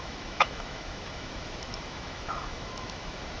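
A single sharp computer mouse click about three-quarters of half a second in, over faint steady room hiss.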